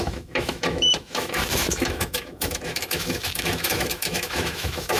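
Clicks, knocks and rattling of a cable plug being worked into a socket on the underside of a massage chair's base, with a short high tone about a second in.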